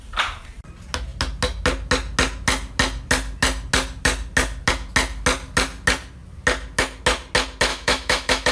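Hammer blows on wood struck in a steady, even rhythm of about three to four a second, with a short pause about two-thirds of the way through and quickening near the end.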